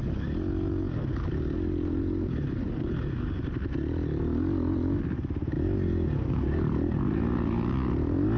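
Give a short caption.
GasGas EX 250F four-stroke single-cylinder dirt bike engine under way, revving up and down over and over as the throttle is worked.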